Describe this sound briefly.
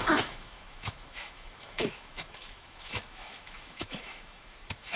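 Hands digging and scraping in loose earth.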